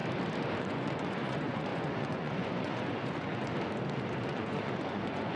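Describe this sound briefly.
Airbus A350's Rolls-Royce Trent XWB turbofan engines at takeoff thrust as the aircraft climbs out overhead: a loud, steady rushing jet noise.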